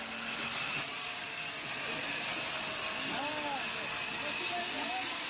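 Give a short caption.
Large sawmill band saw running steadily with a high whine, its blade working through a mahogany log.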